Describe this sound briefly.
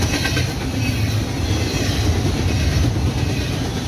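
Long intermodal freight train of double-stacked container well cars and trailer-carrying flatcars rolling past at close range.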